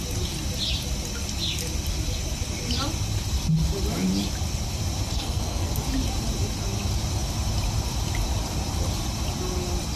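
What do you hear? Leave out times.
Garden ambience over a steady low rumble.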